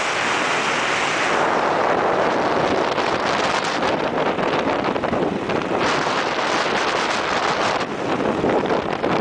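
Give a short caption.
Wind rushing over the microphone with a small motorbike engine running underneath while riding along a road.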